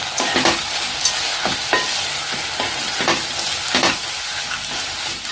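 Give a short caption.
Sago pearl khichdi frying in oil in a pot while a wooden spatula stirs it: a steady sizzling hiss with irregular scrapes and taps of the spatula against the pot.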